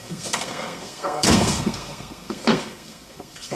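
A door being shut with a bang about a second in, followed by a lighter knock about a second later.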